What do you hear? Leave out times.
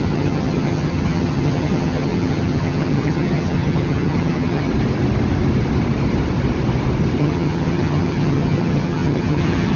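Wind buffeting a phone's microphone.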